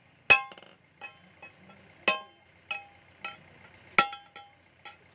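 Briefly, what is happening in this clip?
Hand hammer striking the pipe-steel blade of a digger hoe on a post anvil.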